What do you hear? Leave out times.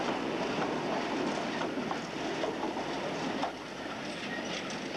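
British Rail Class 56 diesel locomotive, with its Ruston-Paxman V16 engine, running past at the head of a freight of tank wagons.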